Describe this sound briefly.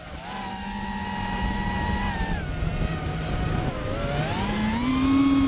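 FPV quadcopter's brushless motors and propellers whining close to the onboard camera, the pitch rising and falling as the throttle changes.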